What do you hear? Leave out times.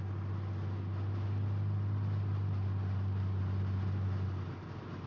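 Chevrolet Impala's supercharged 3.8-litre L67 V6 droning at highway cruising speed, heard from inside the cabin over tyre and road noise. The low engine hum grows louder and fades back several times while its pitch stays about the same.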